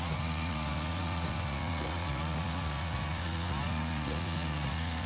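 Two-stroke chainsaw running and cutting through old softwood timber from a demolished building. Its engine pitch dips and rises again as the chain bites, near the start and again about three and a half seconds in.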